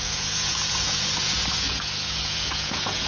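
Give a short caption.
MAX 850 hot air rework station blowing a steady airy hiss with a low hum underneath, with a few faint ticks. The hot air is being played over the flux around a BGA chip so that the flux runs in under it.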